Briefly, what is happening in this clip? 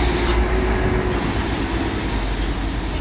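Loaded dump truck working down a steep dirt track, its diesel engine running with a steady, slightly wavering drone under a loud hiss that cuts out briefly several times. A few faint knocks come through.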